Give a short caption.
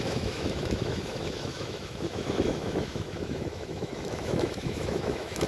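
Wind buffeting the microphone, a steady low rumbling noise.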